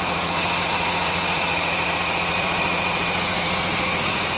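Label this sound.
mower engine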